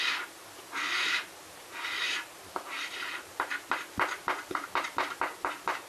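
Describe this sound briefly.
A coin scratching the coating off an instant lottery ticket.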